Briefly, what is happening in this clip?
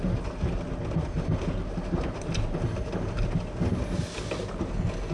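AEG Öko-Lavamat front-loading washing machine in its wash phase, the drum turning the wet laundry.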